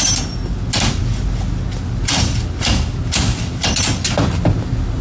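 Twigs and small leafy branches being pruned from a tree: a run of about nine sharp, crisp snaps, irregularly spaced and coming faster near the end.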